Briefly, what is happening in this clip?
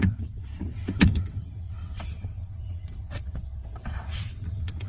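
Irregular clicks and metallic knocks of a ratcheting torque wrench being worked on the intermediate steering shaft's joint bolt.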